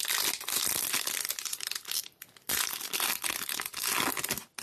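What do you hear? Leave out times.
A baseball card pack's wrapper being torn open and crinkled by hand.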